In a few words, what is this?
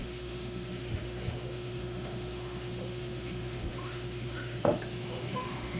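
background noise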